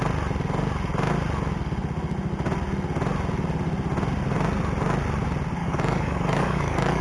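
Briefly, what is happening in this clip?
Yamaha Mio i125s scooter's single-cylinder engine through an Apido V3 aftermarket exhaust, revved repeatedly with throttle blips, the pipe's note rising and falling.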